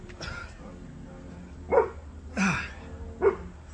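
A dog barking three times in the second half, short barks a little under a second apart.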